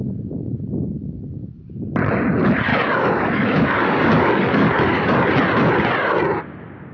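Truck-mounted multiple rocket launcher firing a salvo of Katyusha rockets. A low rumble gives way about two seconds in to a sudden, loud rushing noise of the rockets leaving the launcher, which lasts about four seconds and then cuts off sharply.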